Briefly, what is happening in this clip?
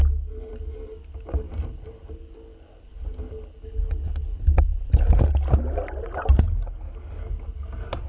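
Water moving around a submerged camera.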